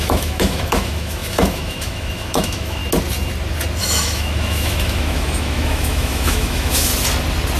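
Cleaver chopping marinated pig's ear on a wooden chopping block: about eight sharp chops, quick at first (about three a second) and then more spaced, stopping about three seconds in. A steady low hum runs beneath.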